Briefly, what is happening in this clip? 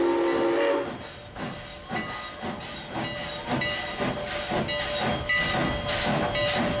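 Steam locomotive Canadian National 89 hissing steam as it moves.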